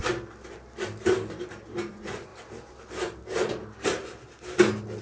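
Rusty sheet-steel lid of a small hot smoker being worked along the grooves of the box: repeated short metal scrapes and knocks, about two a second, as its folded edges miss and catch in the grooves.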